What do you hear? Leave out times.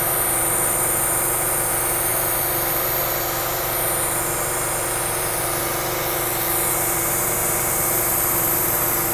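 Milling machine spindle running steadily while an end mill takes a 70-thousandths-deep pass, cutting slots into a swage block.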